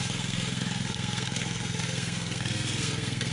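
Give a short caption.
Walk-behind power trowel's small gas engine running steadily while its steel blades smooth and finish the surface of freshly poured concrete.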